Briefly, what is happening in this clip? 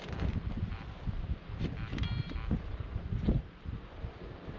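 Wind rumbling on the microphone while a small spade digs and scrapes into grassy soil, with a metal detector's steady high beeping tones in the later part.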